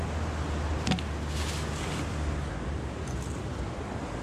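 Steady wind rushing on the microphone over a low hum, with a short click about a second in and a brief rustle soon after.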